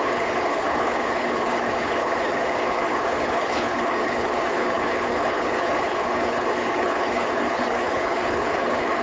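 Film projector running, a steady mechanical whir and clatter with a constant hum.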